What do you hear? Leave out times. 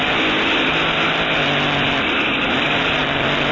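Dirt modified race car's V8 engine heard from inside the cockpit, loud.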